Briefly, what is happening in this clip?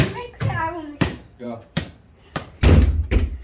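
A basketball bouncing on a concrete patio: many sharp bounces at an uneven pace, with voices in between.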